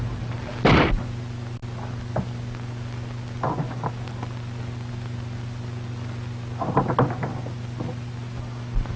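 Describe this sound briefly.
Steady low hum of an old film soundtrack.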